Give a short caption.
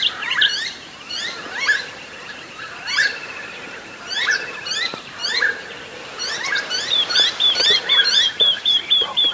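Chorus of many birds calling over each other: short chirps and quick downward-sweeping whistled notes.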